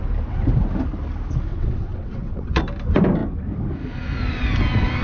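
Wind on the microphone and water around a small fishing boat, with a steady low rumble and two sharp knocks about halfway through. Near the end a wavering, siren-like tone comes in.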